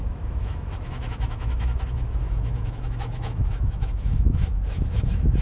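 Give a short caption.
Small stiff-bristled detailing brush scrubbing cleaning solution into the wet, undersealed inner wheel arch of a car, in quick repeated strokes.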